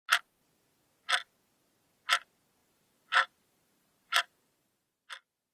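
Analog alarm clock ticking, one sharp tick a second, the last couple of ticks softer.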